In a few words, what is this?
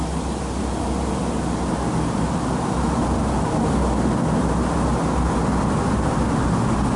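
ambient rumble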